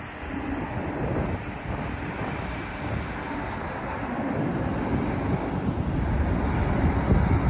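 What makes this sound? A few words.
semi truck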